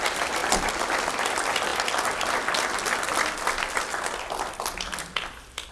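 A congregation applauding in welcome, a dense patter of many hands clapping that dies away near the end.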